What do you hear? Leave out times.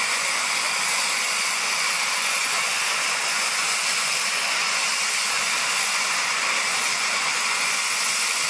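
UH-60JA helicopter's turbine engines running on the ground during start-up: a steady high whine over a loud rushing hiss, unchanging throughout.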